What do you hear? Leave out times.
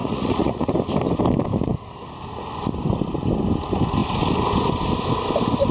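A two-wheeler's small engine running while riding along a rough dirt track, with heavy wind buffeting the microphone.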